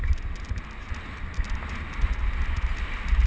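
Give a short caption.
Wind buffeting an on-board camera's microphone as a mountain bike descends a dry dirt trail at speed. Tyres hiss over the dirt, with frequent sharp clicks and knocks from the bike rattling over bumps.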